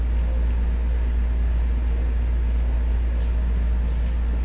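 A steady low hum throughout, with faint soft rustles and ticks of tissue paper being tucked around a customer's neck and collar.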